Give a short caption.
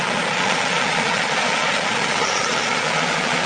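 Fendt 312 Vario tractor's four-cylinder diesel engine running steadily under load while pulling a pneumatic seed drill through the field at working speed.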